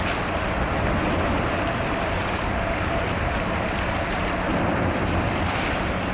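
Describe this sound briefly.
Steady rush of wind and sea, with a low, even engine drone from ship traffic underneath.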